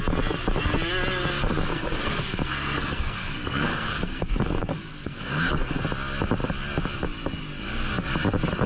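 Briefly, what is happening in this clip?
Honda 250 motocross bike's engine revving hard and easing off over and over as it is ridden round a dirt track, its pitch climbing and dropping with each throttle and gear change, heard close up from the bike's own onboard camera.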